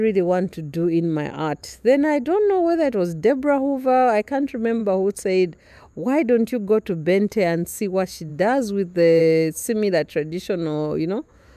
The conversation took place outside Agness’ home, the Y-shaped house of Wayi Wayi Studio & Gallery (in fact, inside, after the first track since it started raining). Agness was busy preparing for the Arts and Crafts Fair in Lusaka. A thousand things were to be done; but she still made time in the evening to take me – and future listeners - on a journey of the Mbusa, the artifacts, the rituals, the ceremony, the women’s teachings for life.
A Visual Artist, designer and art teacher from Lusaka, Agness founded and runs Wayi Wayi Art Studio & Gallery with her husband, the painter Laurence Yombwe, in Livingstone.